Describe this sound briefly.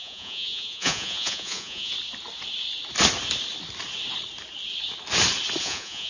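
A steady, high insect chorus runs throughout, with scattered sharp knocks, snaps and rustles as someone walks through dry leaves and brush and handles a tool and a rock.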